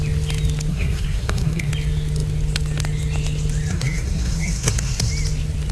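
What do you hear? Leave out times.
Small birds chirping.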